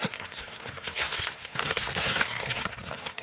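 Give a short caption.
Paper and cardboard packaging being handled close to the microphone.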